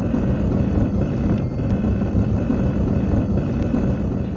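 Car driving along: a steady low engine and road rumble that cuts off suddenly near the end.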